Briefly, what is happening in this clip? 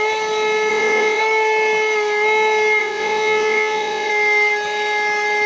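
Handheld cordless vacuum cleaner running with a steady high whine as it sucks up loose blue sand.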